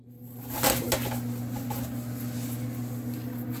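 Electric kick heater's fan motor starting up as the rotary switch is turned to position one. Its hum builds over the first second, with a couple of clicks about a second in, then runs on steadily.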